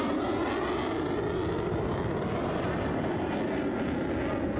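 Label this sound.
jet engine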